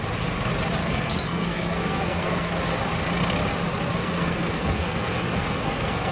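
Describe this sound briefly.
Diesel tractor engines running steadily: an even low hum under a general haze of noise, with no change in pace.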